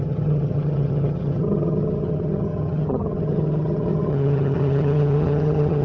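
Motorcycle engine running at speed with wind rush. The engine note holds steady, then steps to a new pitch a few times, with a short rising blip about three seconds in.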